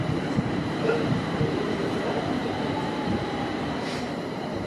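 JR East E721-series electric train pulling out and rolling away, with a steady wheel-on-rail rumble and knocks over the rail joints. A faint motor whine rises in pitch about three seconds in.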